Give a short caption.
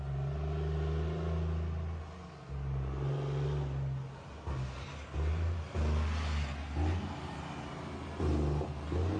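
Straight-piped 550 hp Volvo truck's inline-six diesel running loud as the truck accelerates toward and past, its note climbing in pitch, cutting off briefly and climbing again many times over.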